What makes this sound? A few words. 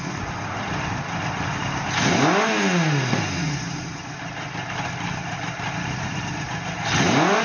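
motorcycle engine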